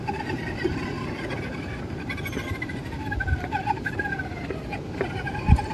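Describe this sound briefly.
Electric motor of a radio-controlled model car whining as it drives, its pitch rising and falling smoothly as the throttle changes.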